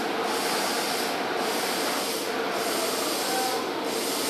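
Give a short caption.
Laser cutting machine cutting aluminium sheet.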